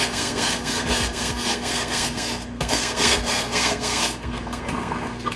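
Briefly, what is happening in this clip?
Scrub brush scrubbing back and forth across the painted wooden slats of a slatted table in rapid strokes, with a few short pauses, cleaning the dirt from between the slats.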